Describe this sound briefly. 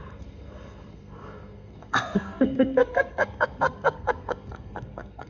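A toddler and a woman laughing together.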